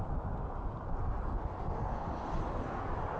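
Outdoor background noise: a steady low rumble and hiss, with irregular low buffeting on the microphone.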